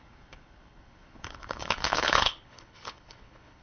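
A tarot deck being shuffled by hand: a quick run of rapid card flicks lasting about a second, followed by a few single card snaps.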